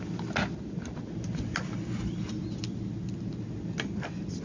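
Three light, sharp handling clicks, about half a second in, near two seconds and near four seconds, over a faint steady room hum.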